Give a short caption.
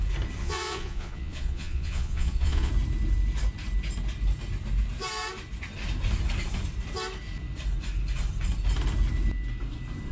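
Steady low rumble of a ZCU-20 diesel-electric locomotive heard from inside its cab while under way.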